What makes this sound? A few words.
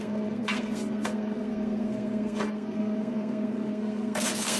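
welder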